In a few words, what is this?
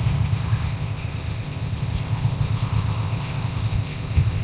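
insects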